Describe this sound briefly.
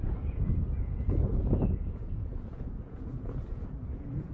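Wind noise on the microphone from riding an electric unicycle along a dirt trail at about 15 km/h, a low rumble that rises and falls in gusts.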